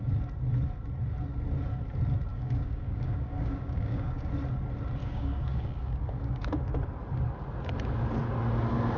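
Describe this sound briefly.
Road and traffic noise.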